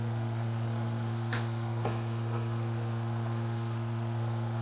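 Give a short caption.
A loudspeaker drives a Kundt's tube with a steady low sine tone at a resonant frequency of the tube, which sets up the standing wave that throws the powder into ridges.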